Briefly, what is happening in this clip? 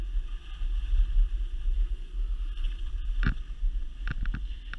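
Rushing wind buffeting an action camera's microphone during a downhill ski run, with the hiss and scrape of skis on snow.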